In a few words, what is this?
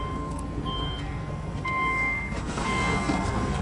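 car chime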